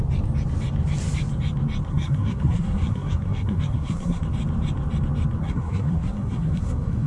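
A pug panting quickly and evenly, over the steady low rumble of a car's cabin on the move.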